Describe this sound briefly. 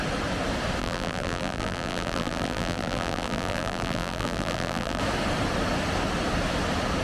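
Steady wash of ocean surf, shifting slightly in level at shot changes.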